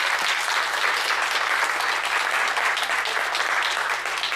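Audience applauding: many hands clapping together in a dense patter that dies away near the end.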